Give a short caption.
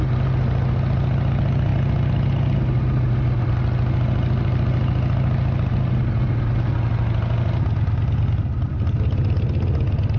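Motorcycle engine running steadily under way, heard from a camera on the moving bike, with wind and road noise over it on a dirt road.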